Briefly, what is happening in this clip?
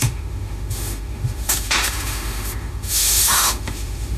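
Cardstock ephemera pieces being handled and laid down on a tabletop.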